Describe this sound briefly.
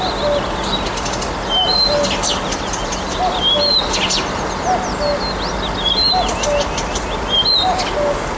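Songbirds singing, several at once.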